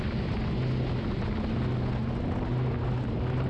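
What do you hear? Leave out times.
Enduro race car's engine heard from inside the stripped cabin, running hard with its pitch climbing and dropping again and again as the throttle is opened and lifted, over a steady rush of road and wind noise.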